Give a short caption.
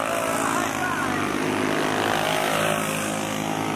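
Several racing lawnmower engines running hard together around a dirt oval, their pitch shifting slightly up and down as the mowers circle.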